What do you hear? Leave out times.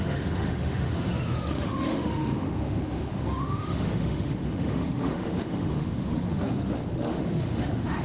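Parade vehicles give a steady low rumble, with short rising and falling siren whoops now and then.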